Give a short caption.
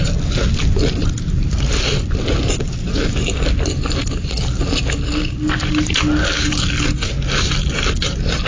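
Close-miked mouth sounds of eating: steady chewing and crunching of crisp food, with many small crackling clicks.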